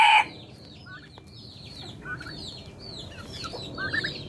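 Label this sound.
chickens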